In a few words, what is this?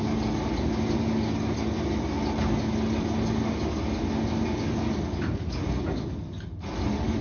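hose reel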